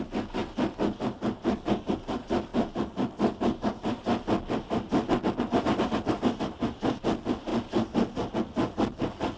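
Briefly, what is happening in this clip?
LMS 'Crab' 2-6-0 steam locomotive working hard up a 1 in 100 gradient with a goods train.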